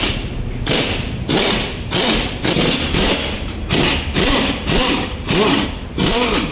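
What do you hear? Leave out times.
Pneumatic impact wrench on a car's rear axle, run in about fifteen short trigger bursts that each spin up and die away.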